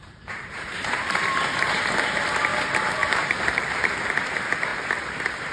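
Audience applauding: the clapping starts about half a second in, swells quickly and holds, then begins to taper off near the end.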